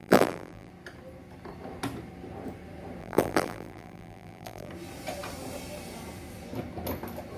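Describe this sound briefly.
Woodworking shaping machine running with a steady motor hum while it cuts a curved wooden chair part.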